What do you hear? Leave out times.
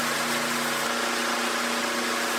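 Pressure washer running steadily with a hum, along with the hiss of a foam cannon spraying soap foam onto the tractor.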